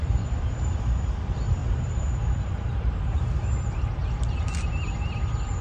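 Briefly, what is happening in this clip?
Distant CSX freight train's diesel locomotives approaching: a steady low rumble with a few steady engine tones, growing gradually louder.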